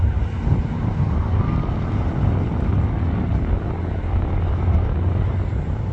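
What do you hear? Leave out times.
Low, steady rumble of a passenger train rolling away down the line, mixed with wind buffeting the microphone.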